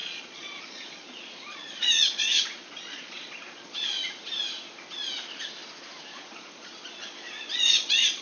Large flock of hungry blue jays hunting small caterpillars in the trees. Motorboat drone and passing vehicles in distance. Zoom H2n with EQ and levels post.